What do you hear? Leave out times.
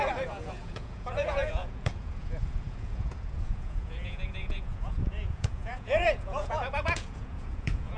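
Volleyball rally on grass: a series of sharp, irregularly spaced slaps of hands and arms striking the ball. Players' voices call out now and then over a steady low rumble.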